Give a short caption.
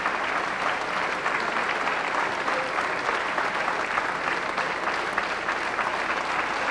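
Audience applauding steadily as many people clap at once.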